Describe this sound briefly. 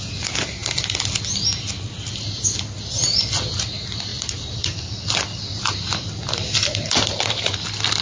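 Thin clear plastic zip-lock bags crinkling and rustling as they are handled, with irregular sharp clicks and taps, two of them louder. Faint bird chirps sound in the background.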